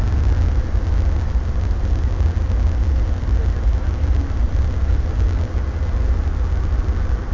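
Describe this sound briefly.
Steady low rumble of a coach travelling at motorway speed, as heard inside the passenger cabin: engine and road noise with no breaks or changes.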